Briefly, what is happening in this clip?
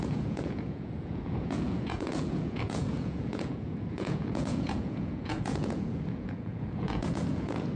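Fireworks display.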